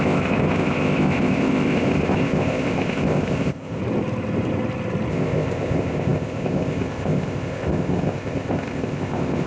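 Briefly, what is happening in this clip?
A small boat engine running steadily as the boat moves through the water.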